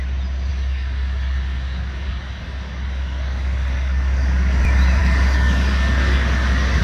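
Sugarcane train, a diesel locomotive hauling loaded cane bins on a narrow-gauge cane tramway, rumbling past steadily, growing louder about halfway through as it comes closer.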